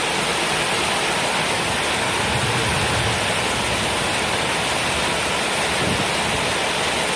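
Heavy rain pouring down, a loud steady hiss with no let-up.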